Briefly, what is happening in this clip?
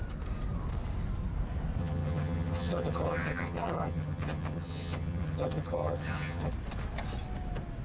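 A vehicle's engine and cabin give a steady low rumble, heard from inside the cab.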